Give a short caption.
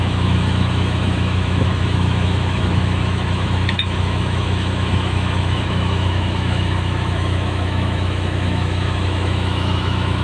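Heavy diesel engine idling steadily, with a couple of faint metallic clicks from work on the trailer's gooseneck.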